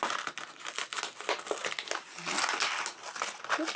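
Clear plastic blister pack being pried open and its printed card backing pulled away: a run of crackling and crinkling plastic, busiest about halfway through.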